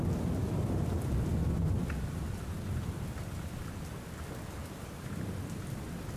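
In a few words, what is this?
thunderstorm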